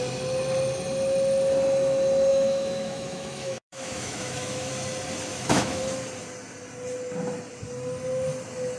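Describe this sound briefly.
A steady electric motor whine over a loud hiss, its pitch wavering slightly.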